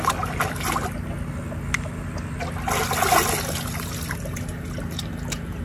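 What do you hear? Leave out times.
Seawater sloshing and splashing in several separate surges, over a steady low rumble.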